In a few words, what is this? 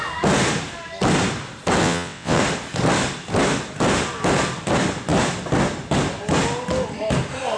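wrestling ring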